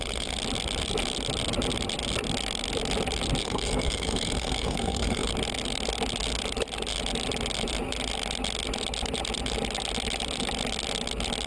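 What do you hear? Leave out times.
Steady rush of wind buffeting the camera microphone, mixed with the rumble and rattle of a mountain bike rolling over a dirt trail.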